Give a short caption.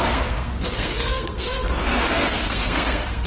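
Power tools running loudly, the motor's pitch dipping and rising again several times as if under load, with a few sharp clanks.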